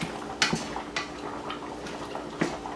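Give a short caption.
A wooden spoon stirring sliced squash, zucchini and onions in a pot, with irregular knocks and scrapes against the pot's sides over a steady low hum.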